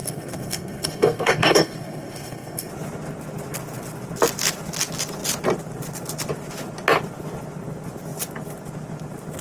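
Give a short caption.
Grapefruit being peeled with a kitchen knife over a wooden cutting board: rind being cut and pulled away, with scattered sharp clicks and knocks of the knife and the rind pieces, sped up to double speed.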